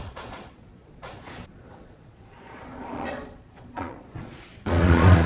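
Wooden boards being handled on a pine door panel: a few light knocks and clicks, then, about five seconds in, a louder scrape and thud as a long wooden batten is dragged up off the door.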